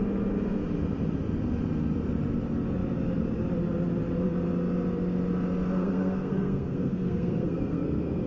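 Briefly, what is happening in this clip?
Kawasaki ZX-6R (636) inline-four engine running at low road speed, loud through its exhaust.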